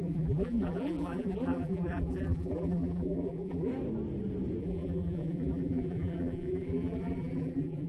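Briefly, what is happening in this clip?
Sport motorcycle engines revving hard: repeated blips of the throttle that sweep up and fall back.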